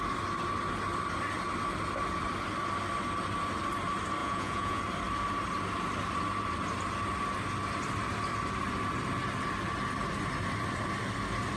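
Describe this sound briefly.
Reef aquarium equipment running steadily: water pumps and circulating water with a low hum and a constant whining tone.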